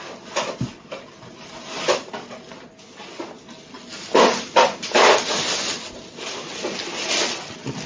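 Light clicks and knocks of tableware on a table during a toddler's meal. The two loudest knocks come about four and five seconds in, followed by faint rustling.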